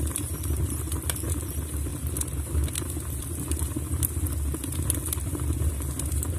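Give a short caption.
Firewood crackling in a stove: irregular sharp snaps scattered over a steady low rumble of the burning fire.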